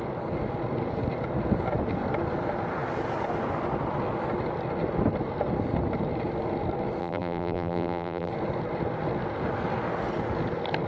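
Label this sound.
wind noise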